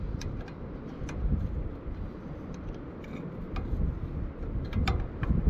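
Several light, irregular clicks and taps of small metal parts and tools being handled while servicing a tiller engine, over a low rumble.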